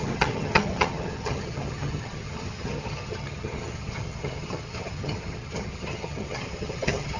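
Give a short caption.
OTIS escalator running while being ridden down: a steady low rumble and clatter from the moving steps.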